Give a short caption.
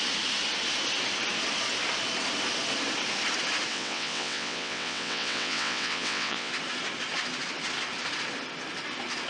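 A passenger train of DB 'Silberling' coaches rolling past, with steady wheel-on-rail noise and a faint high wheel squeal.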